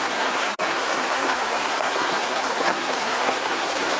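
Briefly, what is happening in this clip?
River water running with a steady, unbroken rush.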